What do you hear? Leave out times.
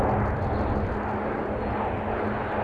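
A formation of RAAF Roulettes Pilatus PC-9/A single-engine turboprop trainers flying over, with steady engine and propeller noise that grows louder.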